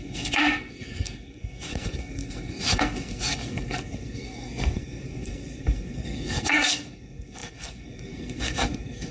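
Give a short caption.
Knife cutting Roma tomatoes on a cutting board.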